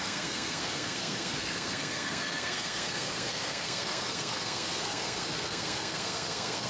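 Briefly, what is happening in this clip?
Corn peeling and grinding machine running: a steady, even rushing noise as it mills and pours out grits, with a faint low hum underneath.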